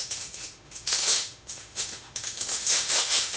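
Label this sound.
plastic wrap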